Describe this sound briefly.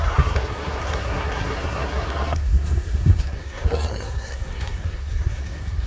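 Canoe paddles dipping and pulling through the water.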